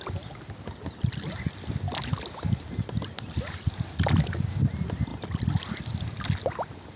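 Small boat drifting on calm water: water lapping against the hull, with a low uneven rumble and a few light knocks.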